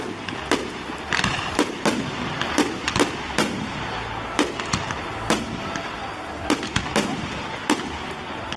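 Fireworks display: aerial shells bursting in sharp, irregular bangs, roughly two a second.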